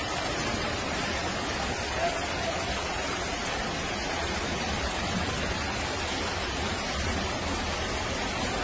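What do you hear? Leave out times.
Floodwater rushing steadily through a street, with car engines running low underneath as vehicles drive through the water.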